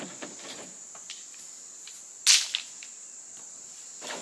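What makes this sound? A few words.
rake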